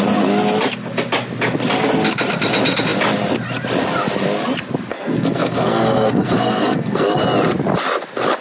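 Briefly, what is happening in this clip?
Cordless drill with a twist bit boring through a thin sheet into pine, the motor running with a wavering pitch as the bit cuts.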